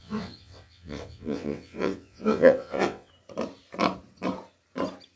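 Domestic pig grunting, a steady run of short grunts about two a second.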